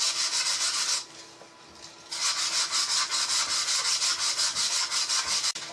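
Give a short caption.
Hand sanding of the curved frame piece of an old wooden chair with an 80-grit perforated mesh abrasive disc.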